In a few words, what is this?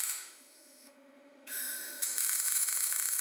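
MIG welder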